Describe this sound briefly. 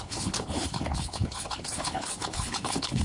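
A boxer dog snapping at squirts from a toy water pistol.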